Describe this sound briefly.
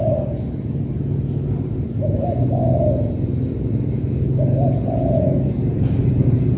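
Spotted dove cooing.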